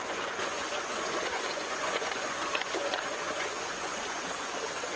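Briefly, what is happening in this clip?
Shallow stream running and trickling over rocks, with water sloshing around hands in a clay pot. Later the water sound gives way to a steady high insect drone.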